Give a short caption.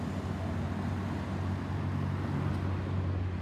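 Distant jet engines of an Airbus A320-216 (CFM56-5B turbofans) passing high overhead, heard as a steady low rumble with slowly drifting tones.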